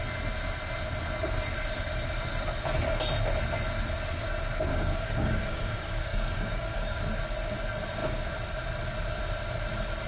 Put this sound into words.
train, Moscow to Voronezh
Railway carriage, WC (toilet) interior
Moscow - Voronezh train.
passenger-train, railroad, railway, train